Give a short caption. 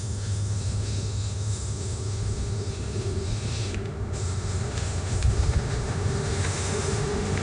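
Aerosol spray paint can (Rust-Oleum gloss apple red) hissing in long sprays.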